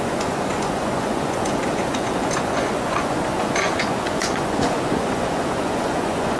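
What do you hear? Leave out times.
Steady outdoor wind noise on the microphone, a constant rushing hiss.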